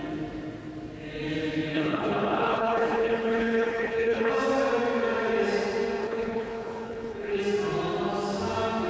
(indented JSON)
{
  "date": "2010-09-11 19:30:00",
  "description": "Chanting in the Église Saint-Gervais-Saint-Protais, Paris. Binaural recording.",
  "latitude": "48.86",
  "longitude": "2.35",
  "altitude": "39",
  "timezone": "Europe/Paris"
}